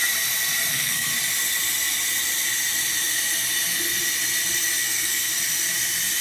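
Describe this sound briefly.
Toilet tank refilling after a flush: the fill valve hisses steadily with a faint whistle as water runs into the tank of a 1980 Universal-Rundle toilet.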